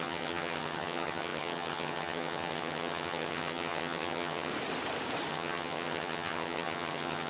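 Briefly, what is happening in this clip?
Fast-flowing mountain water rushing steadily, with no distinct splashes or drips.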